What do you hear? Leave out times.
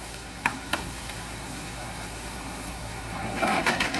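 Hitachi crawler excavator's diesel engine running steadily as it pushes over rubber trees.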